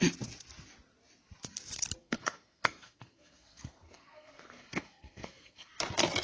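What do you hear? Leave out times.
Hands handling a DVD disc and its plastic keep case: bunches of sharp plastic clicks, taps and short rustling scrapes, coming in three spells.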